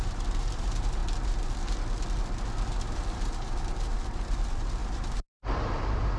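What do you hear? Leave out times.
Steady road and wind noise inside a 2021 Ford Bronco's cabin at highway speed.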